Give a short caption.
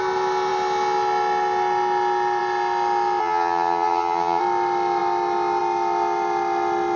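Electro-mechanical warning siren (Broadmoor's Siren A) sounding a loud, steady two-note chord during its test, drifting slowly down in pitch.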